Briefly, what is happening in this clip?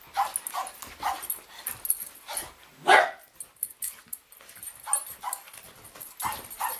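A Scottish terrier puppy and a Lab mix play-fighting, giving a string of short barks and yips.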